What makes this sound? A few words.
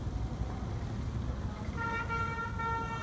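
vehicle horn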